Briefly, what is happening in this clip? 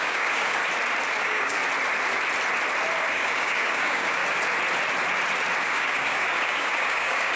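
Concert audience applauding steadily: dense, even clapping that holds at the same level throughout.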